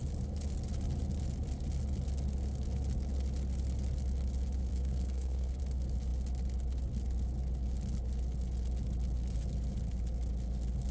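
A car driving on a wet road, heard inside the cabin: a steady low rumble of engine and road noise with an even hiss of tyres and rain over it.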